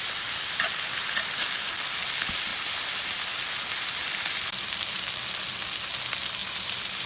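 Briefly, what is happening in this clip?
Sliced smoked duck, onion and green onion sizzling in a frying pan while being stirred and tossed with tongs.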